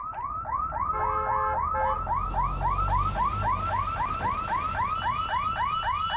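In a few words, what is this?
level crossing siren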